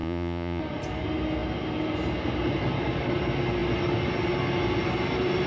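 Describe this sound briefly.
Steady low rumbling drone with one held tone running through it, from a film's soundtrack.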